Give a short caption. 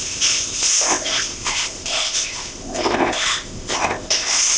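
A spatula scraping and tapping on a flat non-stick tawa in irregular strokes as a thin rice-flour crepe cooks in butter, with light sizzling.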